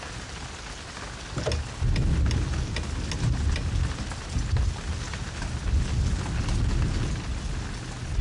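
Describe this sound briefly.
Steady rain hiss with scattered drops ticking.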